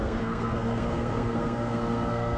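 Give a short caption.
Rotax 125cc two-stroke kart engine heard onboard under full throttle.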